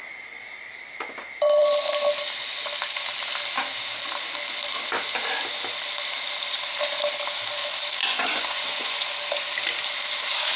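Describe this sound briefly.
Lard melting quietly in a cast-iron pot, with a couple of taps of a wooden spatula.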